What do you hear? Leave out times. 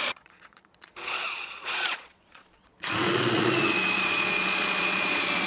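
Cordless drill boring counterbored screw holes through a timber batten.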